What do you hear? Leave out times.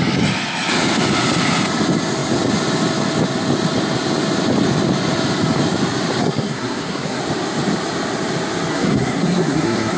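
Loud, steady aircraft turbine noise on an airport apron: a whine with tones that waver up and down over a continuous rumble.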